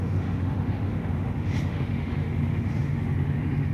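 A steady, low engine drone with no change in pitch.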